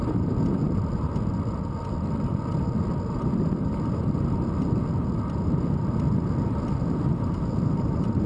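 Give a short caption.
Steady wind buffeting and road rumble picked up by a handlebar-mounted GoPro Hero 2 as the bicycle rolls along asphalt.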